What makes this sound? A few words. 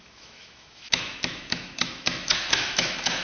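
plate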